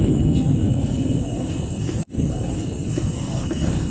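Low, steady rumbling noise with faint clicks and drips as a gill net is hauled by hand over the side of a small boat. It cuts out for an instant about halfway through.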